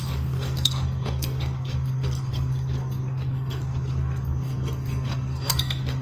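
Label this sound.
cutlery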